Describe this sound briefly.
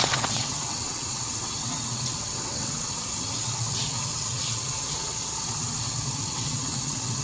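Steady chorus of insects such as crickets.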